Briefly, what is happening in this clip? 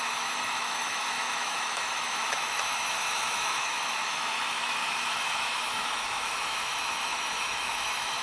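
Electric heat gun blowing steadily: an even fan-and-air rush with a faint constant hum, held on heat-shrink tubing over a wire at a Powerpole connector.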